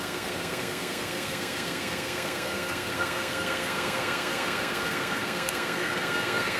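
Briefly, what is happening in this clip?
Boeing 777-200ER's Rolls-Royce Trent 892 jet engines running, heard from a distance as a steady whine over a broad rush. The whine slowly grows louder.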